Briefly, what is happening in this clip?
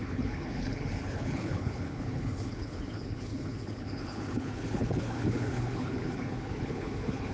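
Steady road noise of a moving car heard from inside the cabin.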